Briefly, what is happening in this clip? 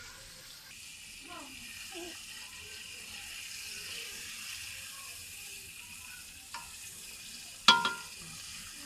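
Knife sawing horizontally through a large sesame-topped bun, a faint steady rasp of crust and crumb being cut.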